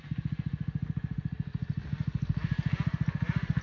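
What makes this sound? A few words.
snowmobile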